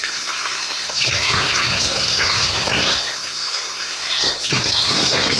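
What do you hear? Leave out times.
Bathroom sink tap running while water is scooped and splashed onto a face to rinse off face wash, with irregular louder splashes.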